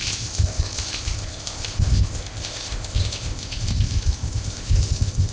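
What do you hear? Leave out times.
Garden hose spraying water onto a horse's body and the dirt ground, a steady hiss, under an uneven low rumble.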